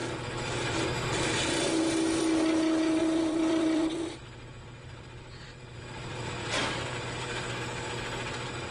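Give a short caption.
A wood lathe spinning a cocobolo pen blank while a hand-held turning tool cuts it in repeated passes.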